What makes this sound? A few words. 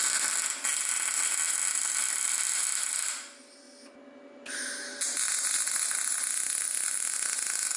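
MIG welder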